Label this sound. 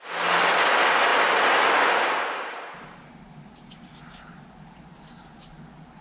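whoosh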